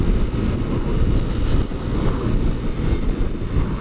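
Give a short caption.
A Sinnis Akuma 125cc motorcycle engine running steadily at cruising speed, with wind rushing over the rider's microphone.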